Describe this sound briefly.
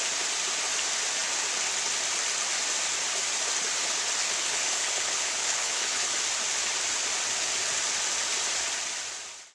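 Small waterfall spilling over rock ledges into a shallow pool: a steady, loud rush of splashing water.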